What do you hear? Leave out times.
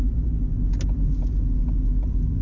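Steady low road and engine rumble heard inside a moving car's cabin.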